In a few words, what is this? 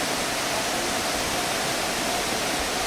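waterfall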